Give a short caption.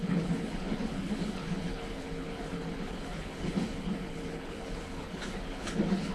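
London Underground Central line 1992 Stock train running between stations, heard from inside the carriage.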